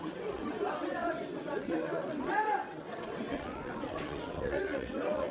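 Several voices chattering at once: spectators talking close to the microphone.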